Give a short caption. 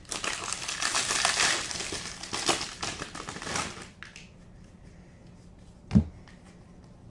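Baseball trading cards being handled and flipped through, with scattered sharp clicks of cards snapping against each other.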